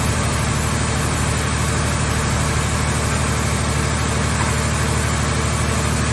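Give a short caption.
Scrap car baler's hydraulic power unit running with a steady, loud drone and hiss.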